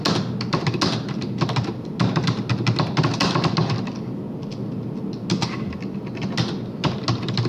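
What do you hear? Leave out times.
Typing on a computer keyboard: runs of quick key clicks.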